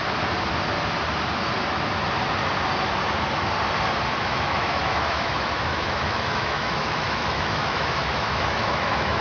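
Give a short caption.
Steady, even roar of distant city and motorway traffic heard from high above, picked up by a tablet's built-in microphone.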